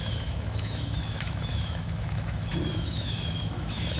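A mule's hooves stepping on soft dirt as she walks over ground poles, with one sharp knock about one and a half seconds in.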